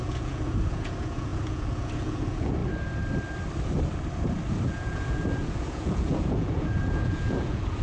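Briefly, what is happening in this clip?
Wind buffeting the microphone on a sailing yacht's deck.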